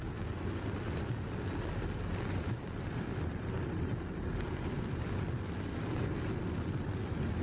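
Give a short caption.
Heavy rain on a moving car, with tyres running through water on a flooded road, heard from inside the car: a loud, steady noise.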